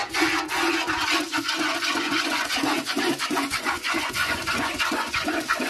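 Hand milking of a cow: streams of milk squirting from the teats into a galvanised metal bucket that already holds foamy milk, in a quick, steady rhythm of squirts.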